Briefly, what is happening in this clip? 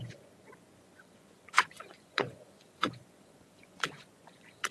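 About fifteen irregular sharp splashes and knocks in water, some with a dull thud.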